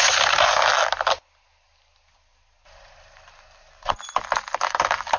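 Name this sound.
bottle burst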